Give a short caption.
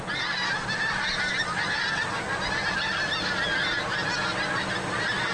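A large flock of geese flying overhead, many birds honking at once in a steady, overlapping chorus.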